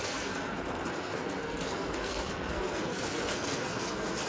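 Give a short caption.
Steady rushing noise, like air or wind on the microphone.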